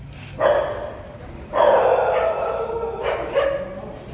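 Kittens meowing loudly: a short call under a second in, a long drawn-out call from about two seconds in, then a few shorter calls.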